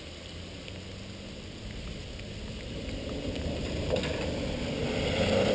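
Jeep Wrangler engine pulling under load as the 4WD climbs a muddy bank. It grows steadily louder as it comes closer and is loudest near the end. A single sharp knock sounds just past three and a half seconds in.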